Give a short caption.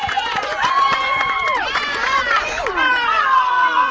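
Many voices calling out together in drawn-out, high-pitched yells, overlapping throughout, like players or fans chanting.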